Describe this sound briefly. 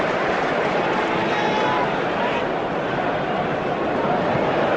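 Football stadium crowd noise: a steady din of many spectators' voices.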